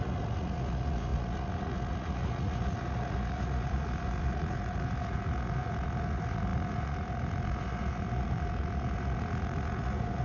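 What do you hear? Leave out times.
TTC Bombardier T1 subway train running through a tunnel: a steady low rumble of wheels on rail with a constant whine held at one pitch throughout.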